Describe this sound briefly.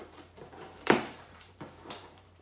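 Cardboard shipping box being opened by hand: scraping and tearing of the tape and cardboard flaps in several short bursts.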